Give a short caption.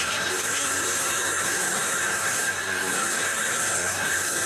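Electric bench motor spinning a wire brush wheel, with a steady hum and a scratchy hiss as a rusty steel steering rack end is held against the wheel to strip off rust.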